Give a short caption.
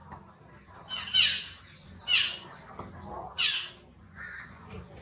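Baby long-tailed macaque screaming in distress.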